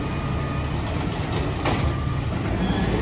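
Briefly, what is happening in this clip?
Compressed-natural-gas Peterbilt 320 garbage truck with an Amrep HX-450 automated side loader, its engine revving up and down as the truck moves between stops and works the hydraulic lift arm.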